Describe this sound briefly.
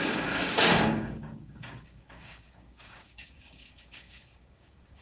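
Hand cleaning of a window: a cloth wiping and rubbing glass and frame.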